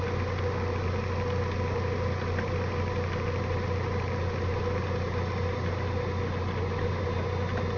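Function generator's sawtooth-wave output playing through headphones: a steady buzzing tone with many overtones, held at one pitch and level, over a low hum.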